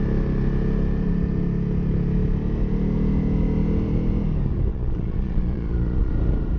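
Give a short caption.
Honda CRF250L Rally's single-cylinder four-stroke engine running at a steady pace under way.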